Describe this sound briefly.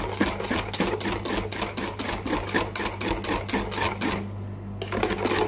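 A utensil whisking a mixture in a bowl.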